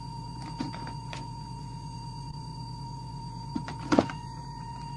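A steady low buzzing hum and a steady high tone from the bench test set-up, with a few light clicks about a second in and a louder short clatter just after four seconds as the CB radio's handheld microphone is picked up.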